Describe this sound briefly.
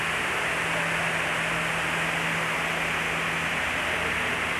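Steady rushing hiss of water falling down a tall indoor waterfall wall, even throughout, with a faint low hum underneath.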